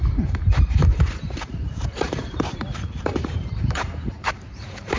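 Tennis ball being struck by rackets and bouncing on a hard court during a rally. The sharp pops are spaced a second or more apart; the loudest come about two seconds in and just before the end.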